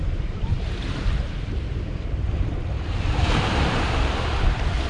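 Waves breaking on a beach, with one wash of surf swelling up a little past halfway, over steady wind noise on the microphone.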